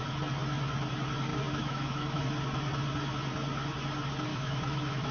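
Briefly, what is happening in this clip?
Isuzu Forward truck's diesel engine running steadily at a constant pitch, an even mechanical hum with no change in speed.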